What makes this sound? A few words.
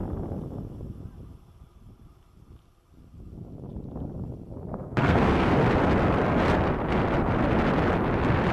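wind noise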